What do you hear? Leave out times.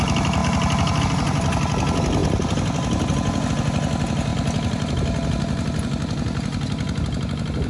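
Single-cylinder diesel engine of a two-wheel walking tractor running under load as it hauls a trailer through mud, with a rapid, steady chugging beat.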